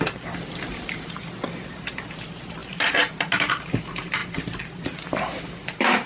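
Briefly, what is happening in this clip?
Irregular small clicks and taps, single and in quick clusters, from a mini Phillips screwdriver working the screws out of a Dell Latitude E6520 laptop's plastic back cover.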